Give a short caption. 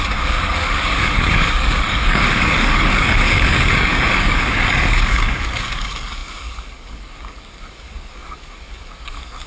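Wind buffeting an action camera's microphone during a downhill ski run, with skis hissing and scraping over packed snow.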